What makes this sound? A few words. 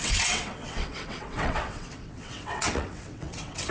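dog crate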